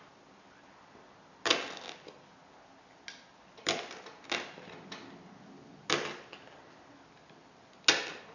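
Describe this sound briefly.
Bench handling sounds of wrapping work.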